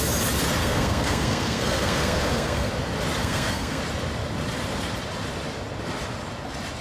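Double-stack intermodal container train rolling past on the rails, with the rumble of its wheels and a few wheel clicks. The noise fades steadily as the last cars go by and the train moves away.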